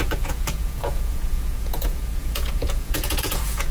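Typing on a computer keyboard: scattered keystrokes with short pauses, then a quick run of keys a little after three seconds in.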